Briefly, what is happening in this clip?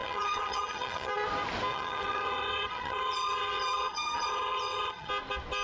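Many car horns honking at once, overlapping without a break: long held blasts mixed with short repeated toots, from a slow line of passing cars.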